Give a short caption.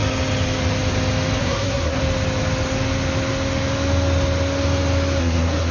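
PistenBully Scout tracked snow vehicle running steadily as it ploughs through deep snow. There is a steady whine that shifts slightly in pitch a few times, over a deep rumble that swells and eases.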